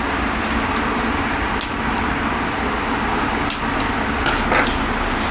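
About five sharp, separate clicks from the plastic parts and hand tools of a 3D printer's X-axis carriage being handled during assembly, over a steady low hum.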